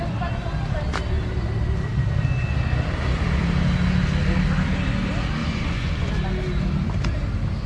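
A motor vehicle running past, a low rumble that grows to its loudest about halfway through and then fades.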